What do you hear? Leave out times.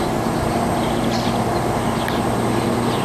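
Birds singing and calling in the background, many short chirps and trills.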